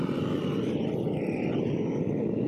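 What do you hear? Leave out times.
Hose-fed propane torch flame running steadily as it heats the overlap seam of peel-and-stick roll roofing, softening it for better adhesion.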